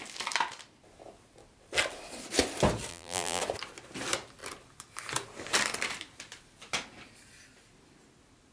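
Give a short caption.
Packaging crinkling and rustling as it is handled, in irregular bursts with a few sharper clicks.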